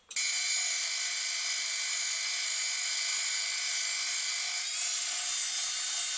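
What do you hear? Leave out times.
Benchtop milling machine fly-cutting the face of a steel block.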